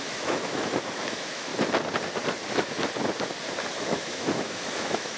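Rough storm surf breaking over rocks: a steady rush of churning white water, broken by many short splashes and crackles of spray.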